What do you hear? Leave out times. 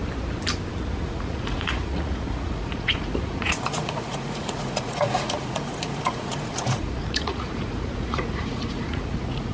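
Close-up chewing and biting of a sweet-pumpkin bagel sandwich.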